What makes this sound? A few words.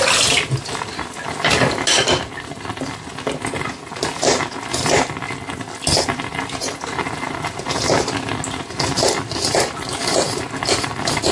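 cooking pot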